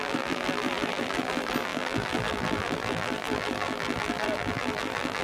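Diesel generator engine of a sugarcane juice truck running steadily, with an even beat of about nine pulses a second. The same engine both drives the truck and powers its juice press.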